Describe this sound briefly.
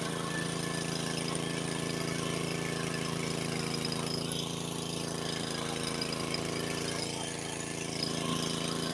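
Engine of a nearly 40-year-old Honda HS80 tracked snowblower running steadily under load while throwing snow, with a hiss above the engine hum.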